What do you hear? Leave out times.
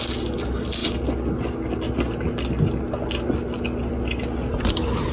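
A bite into a crisp, pan-toasted chicken quesadilla.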